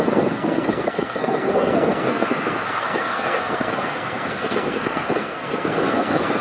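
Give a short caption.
Mercedes-Benz Arocs five-axle dump truck's diesel engine running as it pulls away and drives along a gravel quarry track.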